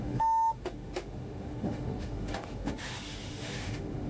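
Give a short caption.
Bombardier B 82500 AGC multiple unit running along the track, heard from inside its driving cab: a steady low rumble with scattered faint clicks from the rails.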